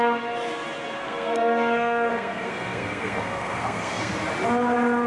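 Spectators' horns blown in three long held notes, the middle one higher in pitch, over a crowd cheering a swimming race.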